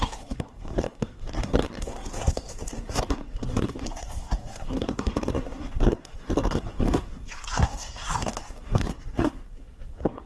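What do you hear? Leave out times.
Thin hemispherical ice shells being bitten and chewed close to a clip-on microphone.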